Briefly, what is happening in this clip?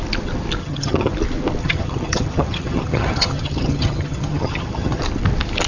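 Eating sounds: chewing and wet mouth clicks and smacks as rice and curry are eaten by hand, scattered irregularly throughout, over a faint steady hum.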